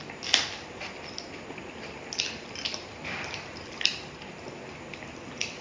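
Hand mixing rice and chicken curry on a plate, with soft wet squishing and about six sharp clicks and smacks, the loudest one under half a second in.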